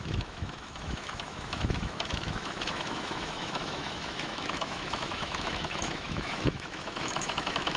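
Motorbike rolling slowly over cobblestones, its engine running low under a steady rumble of tyre noise, with frequent small knocks and rattles from the bumps.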